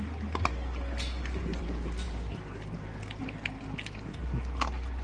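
Pit bull puppy chewing raw chicken, with irregular wet crunches and sharp clicks of teeth on bone and meat.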